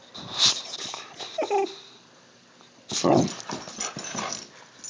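Boxer dog playing on a bed, making short breathy vocal noises: a brief whine about one and a half seconds in and a louder grunt-like burst about three seconds in, with bedding rustling as it paws the blanket.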